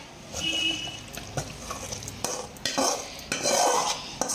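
Metal ladle scraping thick cooked vegetable stir-fry out of a metal kadai into a steel bowl: gritty scrapes with several sharp metal-on-metal clinks.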